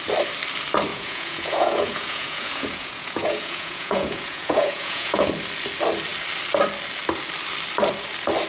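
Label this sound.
stir-frying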